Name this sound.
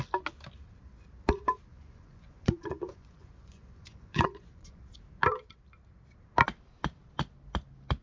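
saw and hatchet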